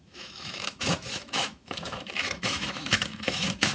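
Scissors cutting through a folded sheet of paper: a run of irregular, crisp snips and paper rustle that starts about half a second in.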